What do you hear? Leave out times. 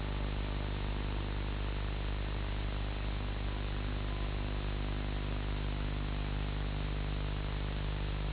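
Steady low electrical hum with a faint hiss and two thin, high, steady whines, unchanging throughout; no other sound on the track.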